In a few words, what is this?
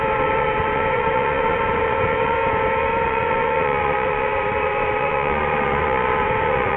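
drone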